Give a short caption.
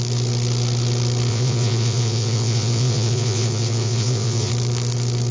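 AC TIG welding arc on aluminium, a steady electrical buzzing hum with an even hiss over it as the weld is laid.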